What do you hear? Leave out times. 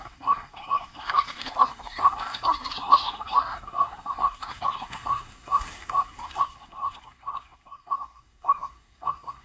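White-breasted waterhen calling.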